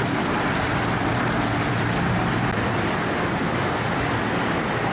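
Steady outdoor background noise. A quick run of faint high ticks, about five or six a second, plays over the first two seconds and then stops.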